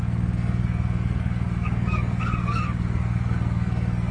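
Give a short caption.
Old Belsaw circular sawmill running off a tractor's PTO, the engine holding a steady drone throughout.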